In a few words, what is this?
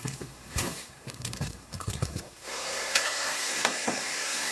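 hair clipper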